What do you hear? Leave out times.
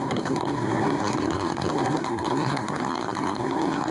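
Road noise from a moving bicycle, picked up by a phone clamped to the handlebars: tyres rolling on asphalt with a steady, fine rattle and vibration through the bars.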